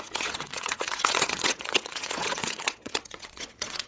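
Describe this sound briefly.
Slime squeezed and scooped by hand out of a thin plastic tray: dense crackling, crinkling and squishing.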